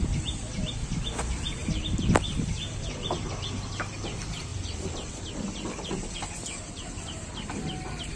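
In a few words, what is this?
ambience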